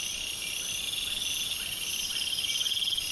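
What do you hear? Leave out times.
Night chorus of crickets.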